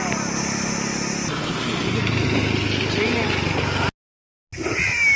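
Outdoor field ambience: a steady high insect drone with a few faint chirps, broken by a half-second cut to silence about three and a half seconds in.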